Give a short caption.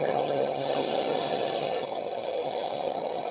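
A scuba diver's regulator breathing underwater, heard muffled through the camera housing.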